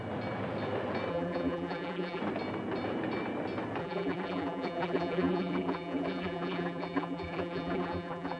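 Freight cars rolling through hump-yard car retarders, the retarders gripping the wheels with a steady high-pitched metallic squeal over a rumble with many rapid clicks.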